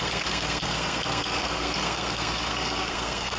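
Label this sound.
tractor engine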